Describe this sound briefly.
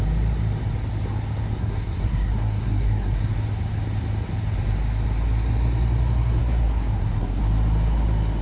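Diesel engine of a Komatsu D20P crawler bulldozer running, its pitch stepping up and down as the engine speed changes.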